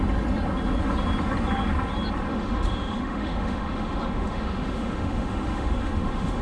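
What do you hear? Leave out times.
Steady running noise of a large vehicle: a low rumble under a constant whine of evenly spaced tones.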